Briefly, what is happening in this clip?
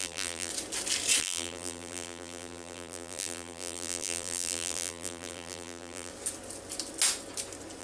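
Ears of corn being shucked by hand: green husks tearing and rustling as they are stripped off, in irregular bursts.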